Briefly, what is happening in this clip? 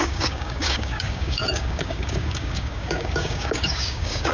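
Close-up eating sounds: noodles slurped and chewed with wet mouth clicks, and chopsticks clicking against the bowl.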